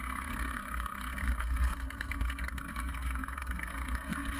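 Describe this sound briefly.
Steady rush of wind and tyre noise from a downhill mountain bike rolling fast over a dirt trail, picked up by a camera mounted on the bike, with a deep fluctuating rumble and a few brief jolts.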